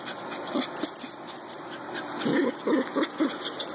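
Dog making short vocal sounds while digging in soil: one just under a second in, then a quick run of five or six about two and a half seconds in.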